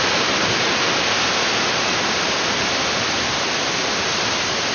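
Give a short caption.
Strong gusting wind rushing through tall trees and buffeting the microphone.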